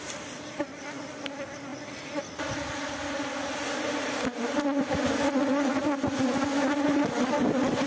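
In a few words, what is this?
bees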